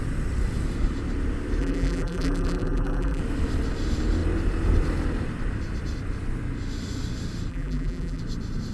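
Low rumble of wind and road noise on the rider's microphone while riding a scooter, with the engine running underneath.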